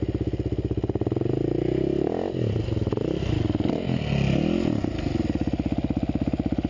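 Dirt bike engine running at a fast idle, revved up and down several times in the middle, then cutting out suddenly near the end.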